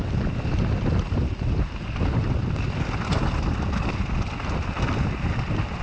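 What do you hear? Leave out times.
Wind noise on the action camera's microphone as a mountain bike descends a loose gravel track at speed, with steady rumble from the tyres rolling over stones.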